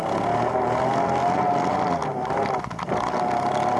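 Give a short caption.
ATV engine running under throttle on a trail ride, its pitch rising and falling gently.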